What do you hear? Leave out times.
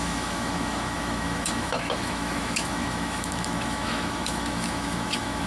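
Close-up eating sounds: flatbread being torn by hand and chewed, heard as scattered short clicks and smacks, over a steady machine hum that runs throughout.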